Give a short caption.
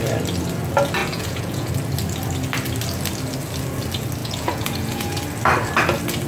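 Frying sizzle in a non-stick frying pan as two wooden spatulas scrape and stir the browned beef bits left in it, with a few sharp taps of wood on the pan.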